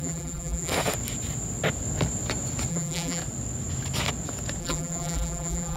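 Night insects droning steadily at a high pitch, with a few scattered clicks and taps over a low rumble; the loudest click comes about one and a half seconds in.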